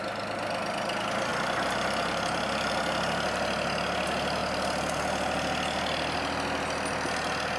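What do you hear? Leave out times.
Small forestry forwarder's engine running while its hydraulic crane loads logs, with a few sharp knocks.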